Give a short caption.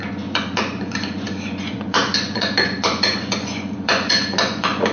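Metal spoon clinking and scraping against a ceramic bowl while a sauce is stirred.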